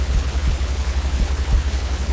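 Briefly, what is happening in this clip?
Steady sleep-aid white noise.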